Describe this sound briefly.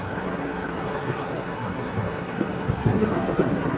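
Steady city background noise, a distant traffic hum, heard from high up among apartment blocks, with a thin steady high whine running through it.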